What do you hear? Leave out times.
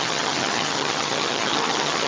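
A fast, swollen, muddy river in spate, a steady rush of water.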